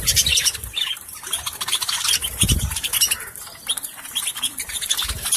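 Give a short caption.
A flock of budgerigars chattering with many short, high chirps and squawks while feeding, mixed with scattered clicks and a few soft low thumps from birds pecking and shuffling at a metal seed tray.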